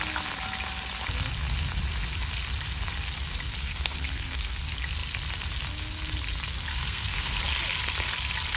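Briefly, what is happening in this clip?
Chicken chapli kabab patties shallow-frying in hot oil on a wide iron tawa: a steady, dense sizzle.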